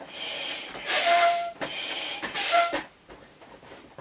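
Vinyl of an inflatable pony toy rubbed under hands: a few hissing rubbing strokes over about three seconds, with short squeaks in the two loudest.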